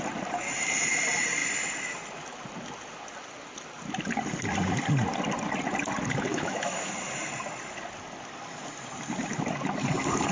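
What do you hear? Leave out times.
Scuba regulator breathing heard underwater.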